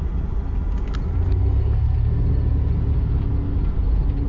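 A GMC Safari all-wheel-drive van on the move, heard from inside the cab: a steady low engine-and-road rumble, with a steady droning hum joining in after about a second and a half.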